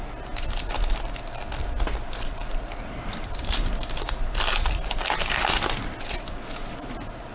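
Foil wrapper of a Panini Contenders football card pack crinkling as it is handled and torn open. Irregular crackles are loudest about four to five and a half seconds in.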